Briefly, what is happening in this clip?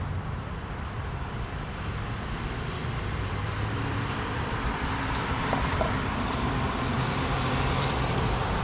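Wind rushing over the microphone with tyre and road noise while riding a fat-tire electric bike.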